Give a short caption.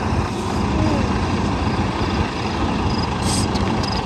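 Concrete mixer trucks' diesel engines running steadily as a low rumble.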